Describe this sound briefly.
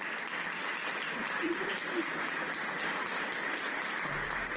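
Audience applauding steadily.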